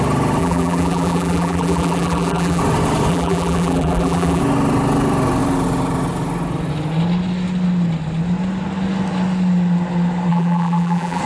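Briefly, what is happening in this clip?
Swapped-in 6.0-litre LQ9 V8 with a performance cam and headers in an Oldsmobile Cutlass 442, driving and accelerating.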